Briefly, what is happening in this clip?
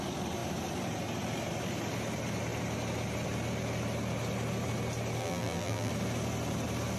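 Tractor-driven Vishwakarma-741 straw reaper running steadily as it works through stubble: the tractor's engine under load together with the reaper's belts, pulleys and rotors.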